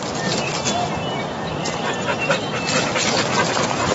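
A dog panting faintly in quick, uneven breaths that grow more frequent and a little louder from about halfway through.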